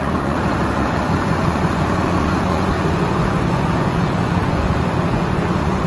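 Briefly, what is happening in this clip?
Volvo FM 450 tractor unit's 13-litre six-cylinder diesel engine idling steadily.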